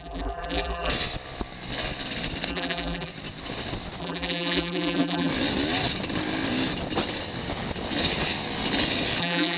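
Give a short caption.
Motocross bike engine revving hard and rising and falling in pitch as it runs up through the gears, heard from the bike's own camera with wind rushing over the microphone.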